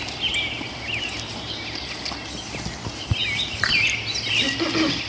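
Several small birds chirping, with many short high calls overlapping over a low, steady background hiss.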